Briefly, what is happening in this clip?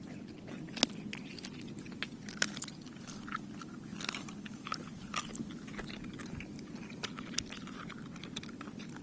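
Dog chewing raw chicken, with irregular wet bites and sharp crunches.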